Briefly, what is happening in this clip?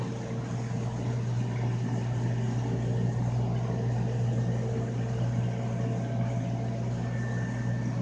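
Steady low hum under an even wash of water noise from aquarium pumps and filters running.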